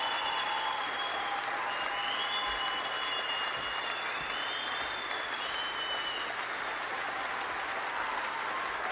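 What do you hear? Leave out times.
Audience applauding steadily, with a few long, high calls heard over the clapping.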